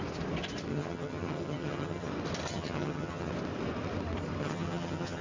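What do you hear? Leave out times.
San Francisco cable car running along its track: a continuous low rumble with scattered clanks from the car on its rails and cable, with passengers' voices mixed in.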